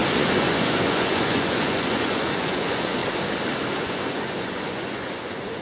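Steady rushing of river water, fading out gradually.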